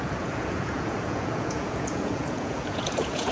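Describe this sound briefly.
Steady rush of a river's current.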